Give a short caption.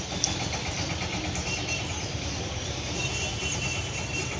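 Diesel locomotive's engine running as it approaches: a steady low rumble that grows slightly louder.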